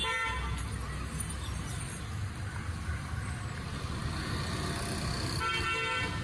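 A vehicle horn beeps briefly, then sounds again for about half a second near the end, over a steady low rumble of street traffic.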